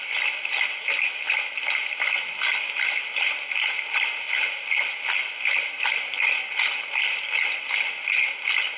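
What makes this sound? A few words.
clapping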